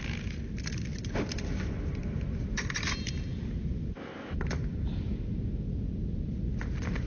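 Film soundtrack with no dialogue played over a hall's speakers: a steady low rumble with scattered sharp metallic clicks and clinks, as from gear and a cable rig.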